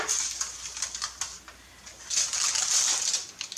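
Aluminium foil crinkling and rustling as it is pulled off a baking dish, in two spells of crackling with a short lull between them.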